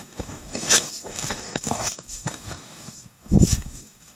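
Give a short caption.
Rustling and knocking of a body-worn camera as its wearer walks.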